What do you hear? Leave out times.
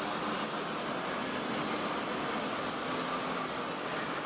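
N gauge model trains running on an exhibition layout: a steady running and rolling noise, heard over the even background of the exhibition hall.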